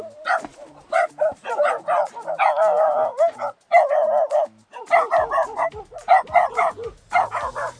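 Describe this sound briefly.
Several dogs barking at a passer-by, sharp barks following one another almost without a break.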